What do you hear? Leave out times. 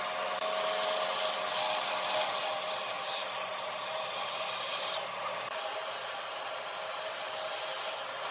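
Band saw running and cutting through a wooden board.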